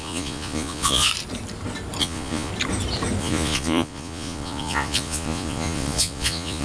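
Close-up chewing and crunching of crisp, juicy water apple and cucumber rujak, with irregular wet crackles of the bites. There is a brief voice sound about three and a half seconds in.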